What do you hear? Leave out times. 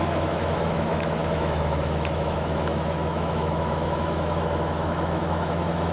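Kubota L4508 tractor's four-cylinder diesel engine running steadily under load as it tills a flooded rice paddy on cage wheels, slowly getting fainter.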